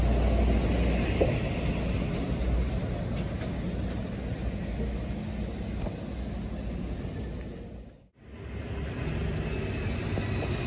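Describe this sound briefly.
Heavy diesel trucks passing close in city traffic, their engines making a steady low rumble.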